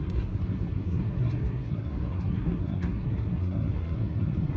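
Steady low rumble inside the cabin of a four-engined Airbus A340 airliner on its landing approach: engine and airflow noise heard from a window seat, with a few faint clicks.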